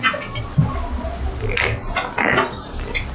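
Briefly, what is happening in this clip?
Handling noise on a workbench: an irregular series of light clicks, taps and rustles as a charger cable and small parts are moved about.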